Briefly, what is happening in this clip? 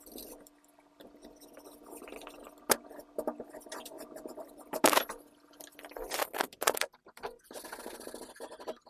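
Drawing tool rubbing and scraping on paper while shading a drawing.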